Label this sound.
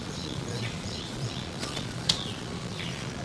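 bird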